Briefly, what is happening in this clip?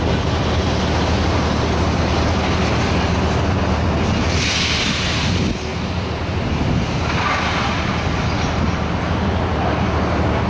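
Liebherr 954 material-handling excavators running with a steady low hum as they swing grapples of scrap metal.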